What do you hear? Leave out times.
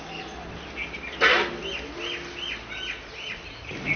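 Outdoor farmyard ambience.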